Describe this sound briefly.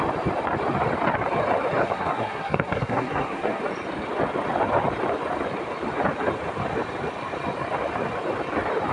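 Steady rushing noise of a motorbike ride: wind buffeting the microphone, mixed with engine and road noise.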